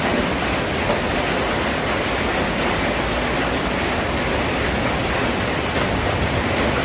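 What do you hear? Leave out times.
Rain falling steadily on a corrugated zinc roof: an even, unbroken hiss with no thunder.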